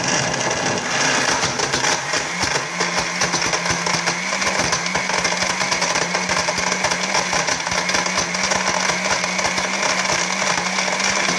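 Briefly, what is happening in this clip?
Oster countertop blender switching on abruptly and running steadily, blending achiote paste with lime juice and water.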